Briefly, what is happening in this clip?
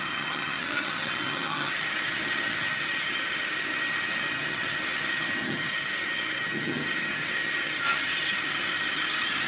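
Fire engine's engine and pump running steadily: a constant drone with a steady high whine.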